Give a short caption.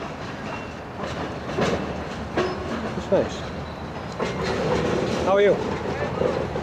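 Freight cars rolling slowly through a yard, their wheels clicking and knocking irregularly over rail joints.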